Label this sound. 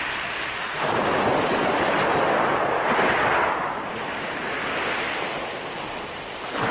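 sea waves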